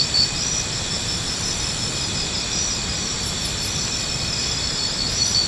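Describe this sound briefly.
Steady high-pitched insect chorus.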